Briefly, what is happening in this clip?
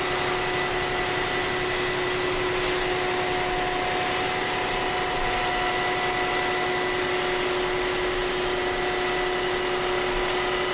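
Crane truck's diesel engine running steadily at raised revs while the hydraulic boom lifts a heavy concrete septic tank.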